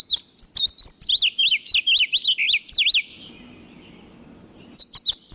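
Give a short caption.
House sparrows chirping.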